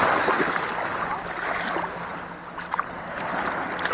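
Shallow seawater sloshing and splashing around a hooked ray flapping at the surface, with two sharp clicks, one about three seconds in and one at the end.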